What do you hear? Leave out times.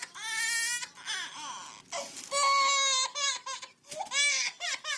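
Baby of about four months crying hard in pain after his vaccination shots.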